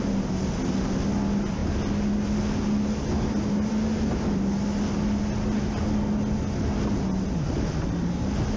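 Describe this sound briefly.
Jet ski engine running steadily at speed over rushing water, with wind on the microphone.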